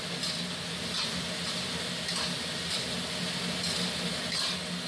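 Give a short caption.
Steel spatula stirring and scraping a sauce-coated vegetable masala in a metal kadai, with about ten sharp clinks of steel on the pan as it sizzles and fries. A steady low hum runs underneath.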